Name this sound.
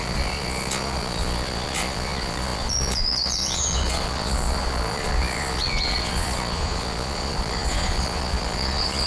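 ambience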